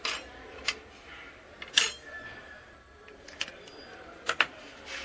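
A series of short, sharp clicks and light knocks, some in quick pairs: a screwdriver and the light fitting's mounting bracket being handled and set down on a wooden tabletop.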